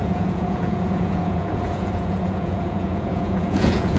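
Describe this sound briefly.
Cabin sound of a Nissan Diesel RA273MAN city bus under way: the diesel engine and drivetrain run with a steady hum.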